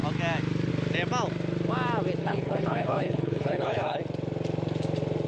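Small motorbike engine running steadily under way, a constant low drone, with men's voices talking over it.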